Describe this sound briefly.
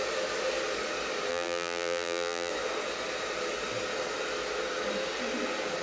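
Handheld electric hair dryer running steadily, a constant rush of air with a steady hum.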